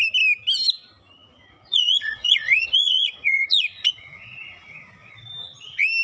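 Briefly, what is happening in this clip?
Oriental magpie-robin singing.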